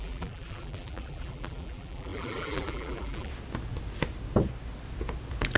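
A quiet pause over faint room hiss: one soft breath about two and a half seconds in, and a few faint scattered clicks.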